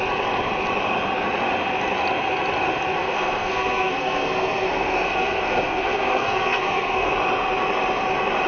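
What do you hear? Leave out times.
Model train running on a layout: a steady motor whine over the rumble of wheels on the track.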